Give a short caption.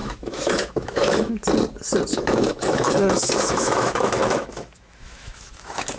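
Paper and card stock rustling and crinkling close to the microphone as a glued paper journal pocket is handled, with many light clicks and taps.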